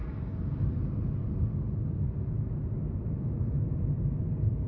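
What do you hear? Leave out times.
Steady low rumble of a car's engine and tyres while driving, heard from inside the cabin.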